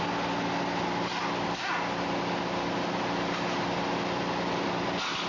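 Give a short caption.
An engine running steadily, a constant drone with a fixed hum.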